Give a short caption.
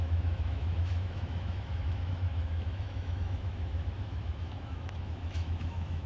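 Amtrak bi-level Superliner passenger cars rolling past as the train pulls out of the station: a steady low rumble of wheels on rail, with a few faint clicks.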